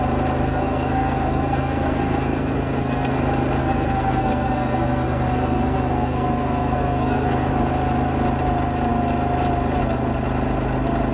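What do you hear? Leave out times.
ATV engine running steadily while climbing a gravel road, with a high whine that wavers a little in pitch.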